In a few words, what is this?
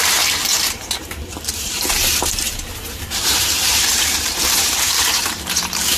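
tortilla chips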